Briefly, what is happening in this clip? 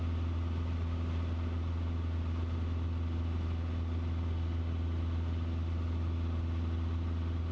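Cessna 150's four-cylinder engine and propeller droning steadily in flight, heard inside the cockpit: a deep, even hum that holds constant power throughout.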